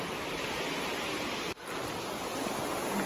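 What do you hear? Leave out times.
Steady rushing of a shallow river running over rocks.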